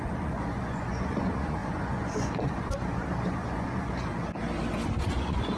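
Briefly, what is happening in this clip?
A steady low mechanical hum, like a motor running.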